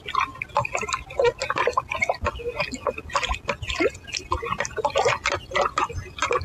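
A spoon stirring Epsom salts into warm water in a Pyrex glass measuring cup, ticking and clinking against the glass irregularly, a few times a second, while the salt dissolves.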